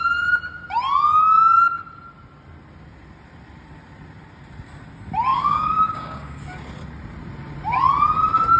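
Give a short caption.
Fire engine siren.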